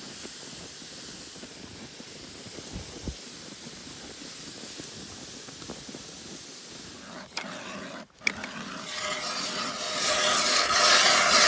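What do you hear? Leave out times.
Steady snow-crunching footsteps and a plastic ice-fishing sled sliding over snow, heard as a soft hiss.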